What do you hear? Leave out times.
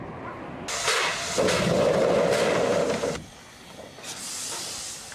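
Narrow-gauge steam locomotive venting steam.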